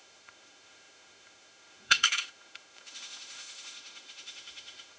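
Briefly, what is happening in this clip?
A calling animal repeats a fast, high-pitched pulsed trill in three bursts.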